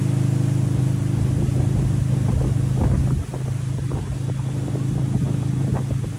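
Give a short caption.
Wakeboard boat's engine running steadily at towing speed, a low hum, mixed with wind buffeting the microphone and the churning wake.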